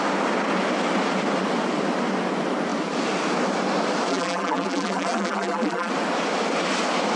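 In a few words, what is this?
ocean waves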